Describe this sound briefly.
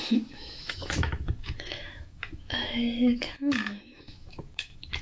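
A woman whispering in soft, broken phrases, with a few faint clicks among them.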